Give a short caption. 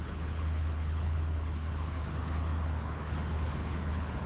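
Road traffic: a steady low rumble of vehicles.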